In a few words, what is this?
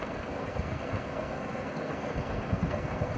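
truck engine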